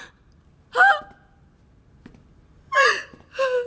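A frightened woman's short, high-pitched gasps and whimpers: one brief cry about a second in, then two more near the end.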